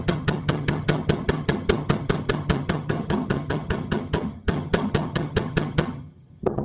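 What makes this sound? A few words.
hammer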